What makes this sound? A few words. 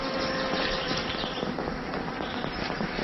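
bee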